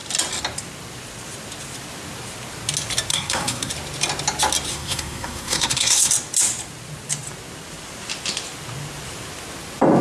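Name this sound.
brake rotor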